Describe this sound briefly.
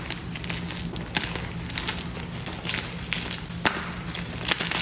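Gym chalk blocks and reformed chalk chunks crushed between the hands: a continuous run of uneven dry crunches and crumbling cracks as the blocks break apart into powder.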